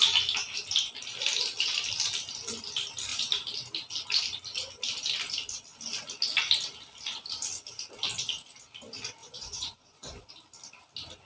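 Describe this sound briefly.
Chicken chili bites deep-frying in hot oil: a steady crackling sizzle of bubbling oil.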